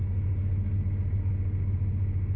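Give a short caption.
CLAAS Axion 930 tractor's six-cylinder diesel engine running with a steady low drone, heard from inside the cab.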